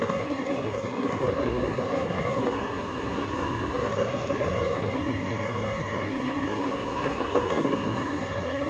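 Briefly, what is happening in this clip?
Philips electric hand mixer running steadily, its beaters whipping a thick batter of butter, margarine, sugar, eggs and coconut milk, with a few brief knocks along the way.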